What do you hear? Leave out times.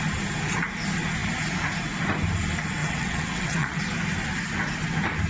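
ZX 930 automatic die-cutting and creasing machine running: a steady mechanical clatter and hum.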